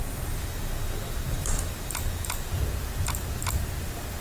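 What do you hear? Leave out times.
Computer mouse buttons clicking: six sharp, irregularly spaced clicks.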